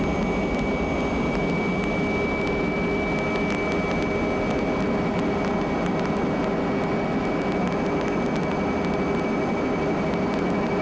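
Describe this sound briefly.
Steady engine noise of an aircraft heard from on board, with a constant high whine over a dense rumble.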